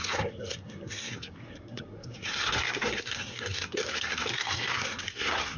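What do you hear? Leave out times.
Plastic packaging crinkling and rustling in irregular bursts as clear poly bags and a plastic mailer bag are handled and moved about.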